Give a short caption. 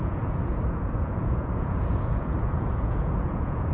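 Steady low rumbling noise of light wind on the camera microphone, with no distinct events.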